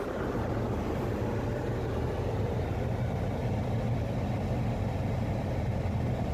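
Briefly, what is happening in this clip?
Freight train cars rolling through a railroad grade crossing: a steady rumble and clatter of wheels on the rails.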